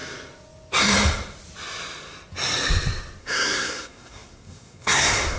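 A person breathing close to the microphone: a series of short, quiet breaths, the loudest about half a second in.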